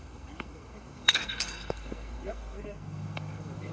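Baseball bat hitting a pitched ball in batting practice: one sharp crack about a second in that rings briefly.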